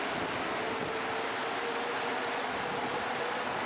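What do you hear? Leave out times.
Rubber-tyred Montreal Metro train pulling out past the platform: a loud, steady rushing of the cars going by.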